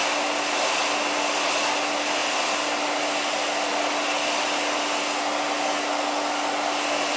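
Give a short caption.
Handheld hair dryer blowing hot air, a steady rushing noise with a constant motor hum.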